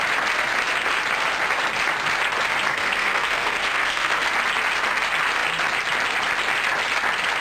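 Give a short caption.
Audience applauding, a long steady round of clapping.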